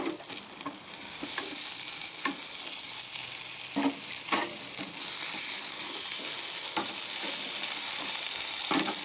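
Bacon-wrapped chicken breasts sizzling on a hot charcoal grill grate as they are turned with metal tongs. The sizzle grows louder about one and a half seconds in, with scattered sharp clicks of the tongs against the grate.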